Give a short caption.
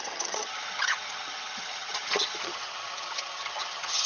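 Unboxing handling noise: paper and plastic packaging rustling and crackling, and a laptop and its box being slid and set down on a desk, with scattered clicks and taps over a faint steady hum.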